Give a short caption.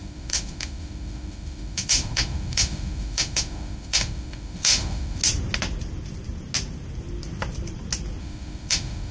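Wood fire crackling: irregular sharp pops and snaps from burning firewood over a soft, low rumble of flame.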